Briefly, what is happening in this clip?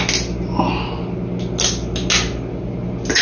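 Clicks and knocks of a Reddi-wip aerosol whipped-cream can being handled as its plastic cap is pulled off.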